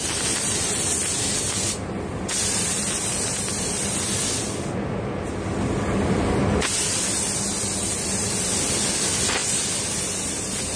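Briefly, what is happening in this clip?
Copy of a DeVilbiss GTi Pro spray gun spraying clear coat at about 2.7 to 2.8 bar, a steady hiss of atomising air.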